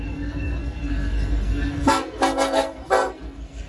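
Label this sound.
locomotive horn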